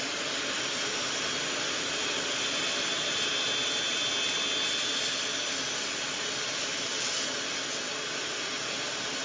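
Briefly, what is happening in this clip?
Benchtop table saw switched on with a sudden jump to full speed, running steadily while a long wooden strip is fed through the blade.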